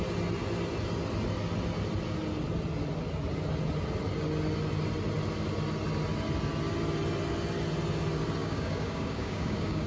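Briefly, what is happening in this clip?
Wildcat XX side-by-side's engine running while driving, heard from the cab, its pitch rising and falling as the throttle and speed change.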